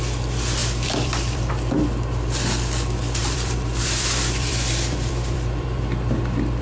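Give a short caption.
Clear plastic bag crinkling and rustling as the facial steamer's plastic parts are unwrapped and handled, with a few sharp knocks of hard plastic.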